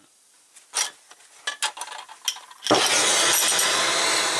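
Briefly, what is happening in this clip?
Oxy-acetylene torch being lit: a few short puffs of burning gas.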